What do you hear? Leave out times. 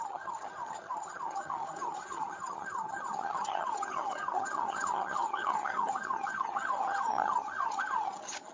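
Police car siren on yelp.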